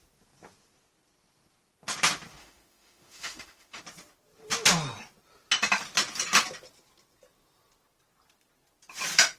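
Plates, bowls and utensils clattering and scraping on a metal serving tray as dishes are moved around. It comes in several short bursts, one with a falling scrape, and ends with a last sharp clatter near the end.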